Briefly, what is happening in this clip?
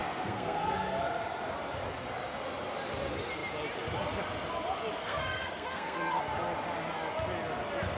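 Basketball dribbled on a hardwood gym floor during live play, with sneakers squeaking a few times on the court, over steady chatter from players and spectators in the hall.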